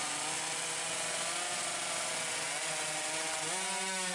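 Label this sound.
motorcycle engine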